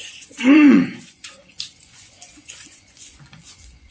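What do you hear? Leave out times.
Close-up eating sounds: fingers squishing and mixing rice on a banana leaf, with soft chewing and small mouth clicks.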